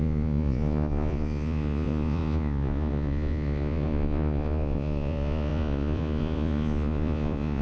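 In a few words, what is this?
motorcycle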